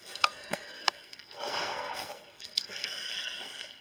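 A walker breathing heavily, in two long breaths of about a second each. In the first second there are a few light snaps and rustles of footsteps on dry leaf litter.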